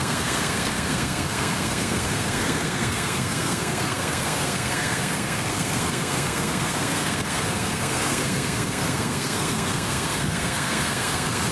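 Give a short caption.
A steady, unchanging engine drone with faint wind noise on the microphone.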